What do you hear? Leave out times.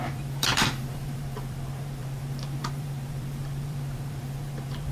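Small scissors snipping off the excess marabou at the fly's tie-in.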